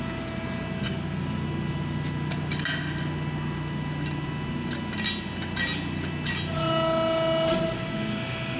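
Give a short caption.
Hydraulic system of a Cincinnati CB II 175-ton press brake running with a steady low hum.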